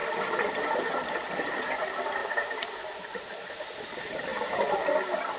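Scuba exhaust bubbles heard underwater, a bubbling, crackling rush that swells at the start and again near the end, with each exhalation through a regulator.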